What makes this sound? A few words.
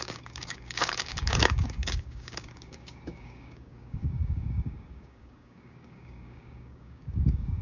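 card pack wrapper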